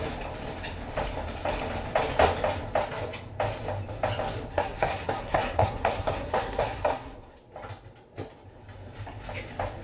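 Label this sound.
honey extractor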